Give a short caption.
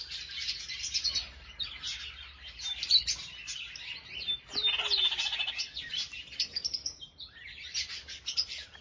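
Many small cage birds chirping and twittering together in a busy overlapping chorus of short, high calls.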